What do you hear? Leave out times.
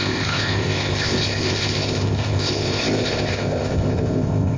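Wood lathe running while a gouge cuts into a spinning Garry oak bowl blank: a loud, rough rush of shavings being peeled off over the motor's steady hum. The cutting breaks off and starts again abruptly a few times.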